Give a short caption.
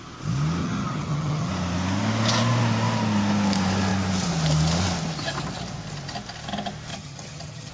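Jeep TJ engine climbing a steep off-road track.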